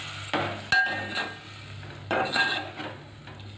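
A spoon stirring sliced potatoes in a metal pot of frying masala, scraping and knocking against the pot several times with short ringing clinks, over a sizzle.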